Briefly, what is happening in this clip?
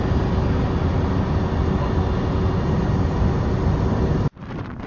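Helicopter engine and rotor noise heard from on board.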